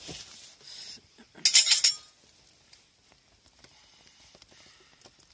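A person eating steaming hot food from a metal pot in a cold tent: breathy rushes of air, the loudest a short burst about two seconds in, then faint scattered light clicks of a metal utensil.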